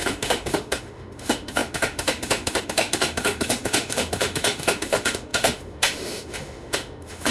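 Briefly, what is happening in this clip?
A deck of tarot cards being shuffled overhand.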